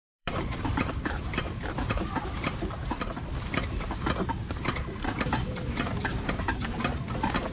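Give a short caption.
Footsteps along a dirt path with the clicks and knocks of a carried hard cooler and its swinging tag, over a steady high hiss.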